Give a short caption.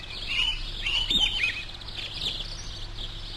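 Eurasian coot chicks peeping.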